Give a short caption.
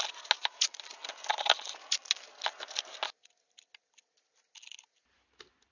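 Blue painter's tape being pulled off the roll, torn into strips and pressed onto plastic bowls.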